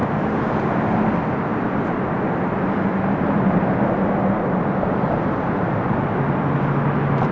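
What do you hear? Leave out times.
Steady road-traffic noise, a continuous rumbling hum.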